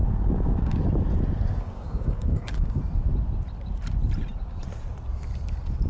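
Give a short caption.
Wind buffeting the camera microphone.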